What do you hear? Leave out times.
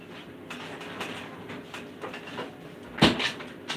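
Kitchen handling noises: a few scattered knocks and bumps, like cupboard doors or dishes being moved.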